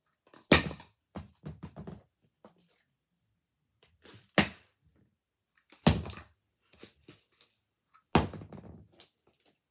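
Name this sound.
bottle landing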